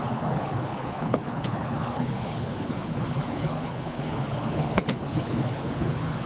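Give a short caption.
Pool balls clacking on a mini pool table.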